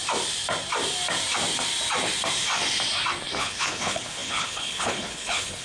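Quick rhythmic scraping strokes of a hand tool working the face of a willow cricket bat blade, about three to four strokes a second.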